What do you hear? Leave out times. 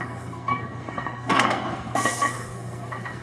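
Metal weight plates clinking on a loaded barbell as hip thrust reps are driven up and lowered: a string of short, ringing clinks.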